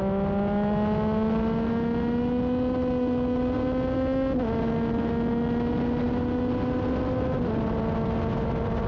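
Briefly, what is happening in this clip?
Motorcycle engine under hard acceleration, its pitch climbing steadily.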